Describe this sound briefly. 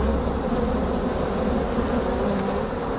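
Honeybees buzzing around an open wooden hive in a steady hum, with single bees gliding up and down in pitch as they fly past the microphone. A few light knocks come from the wooden cover board being handled.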